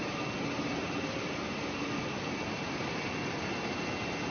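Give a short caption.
Cable extrusion line and factory machinery running steadily: a constant loud hiss and hum with a faint high, steady whine.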